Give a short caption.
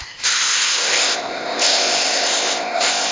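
Central Pneumatic purple HVLP spray gun hissing loudly in four bursts as the trigger is pulled for passes of thick water-based alkyd paint.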